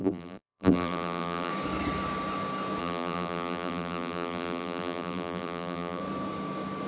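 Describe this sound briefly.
Hammer tapping a socket to drive a rubber oil seal into an outboard gearcase's bearing carrier. Scattered single taps come first.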